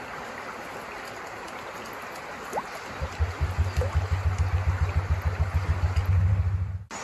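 Steady hiss of water, light rain or a stream on the pond. About three seconds in, a low thrum pulsing about ten times a second starts and grows louder, then all sound cuts off abruptly near the end.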